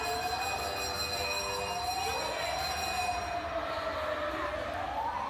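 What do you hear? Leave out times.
A siren wailing, its pitch sliding slowly up and down, over the chatter of a crowd.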